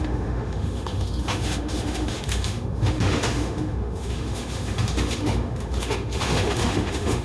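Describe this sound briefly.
Small plastic toy pieces and wrapping being handled: scattered clicks and taps with light rustling.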